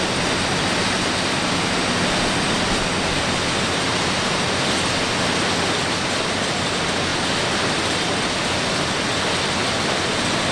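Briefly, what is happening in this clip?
Plasser & Theurer RMW 1500 ballast cleaning machine at work: a loud, steady din of its machinery with the rush of ballast stones being moved.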